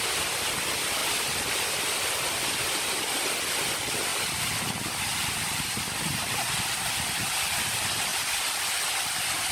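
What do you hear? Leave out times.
A tall waterfall's steady, loud rush of falling water, unbroken throughout.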